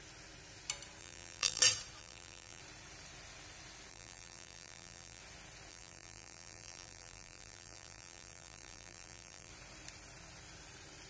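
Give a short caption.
Bondas of rice and urad dal batter deep-frying in oil in an iron kadai, a steady sizzle. A few clinks of a metal skewer against the pan.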